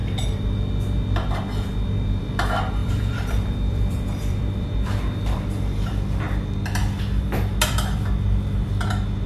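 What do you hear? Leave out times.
Intermittent clinks and scrapes of a utensil against a sandwich maker's plates and a ceramic dinner plate as toasted sandwiches are lifted out, over a steady low hum.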